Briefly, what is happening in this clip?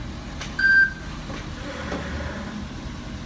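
Truck engine running with a low steady rumble as it drives past towing a trailer.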